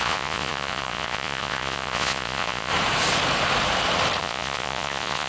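Motor vehicles idling and driving past on a street: a steady low engine hum.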